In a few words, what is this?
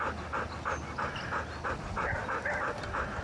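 dog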